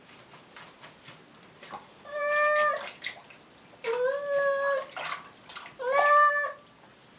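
Ginger-and-white tabby cat meowing three times, drawn-out calls about two seconds apart, while it is washed standing in a basin of water; soft splashing of the water in between.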